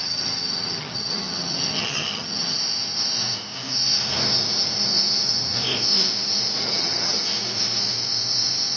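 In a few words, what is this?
hiss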